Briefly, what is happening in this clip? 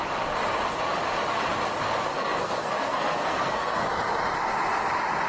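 Pressure cooker under pressure, steam hissing and rattling steadily from its valve while the piranha cooks, growing slowly louder.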